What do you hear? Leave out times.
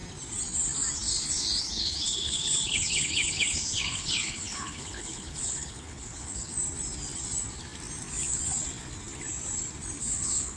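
Birds chirping and singing.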